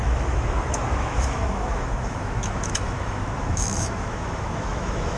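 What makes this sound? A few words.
traffic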